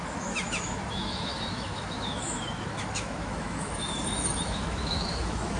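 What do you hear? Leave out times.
Small birds chirping in short calls and quick sweeps, several times, over a steady low rumble of outdoor background noise.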